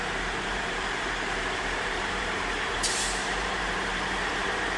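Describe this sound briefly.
Diesel multiple-unit trains standing with engines idling, a steady low hum.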